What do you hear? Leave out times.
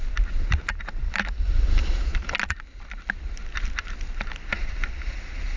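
Wind rumbling on a moving action camera's microphone during a run down a groomed snow slope, over the hiss of edges scraping across the snow.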